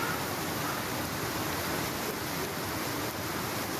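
Muddy floodwater rushing down a flooded street, a steady, unbroken rush of water.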